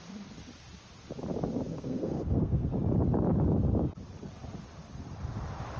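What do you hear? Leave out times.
Ocean surf washing on a sandy beach.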